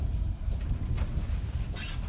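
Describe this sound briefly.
Link-Belt tracked hydraulic excavator working demolition: a steady diesel rumble with a hydraulic whine, broken now and then by cracks and crashes of splintering wood and falling debris.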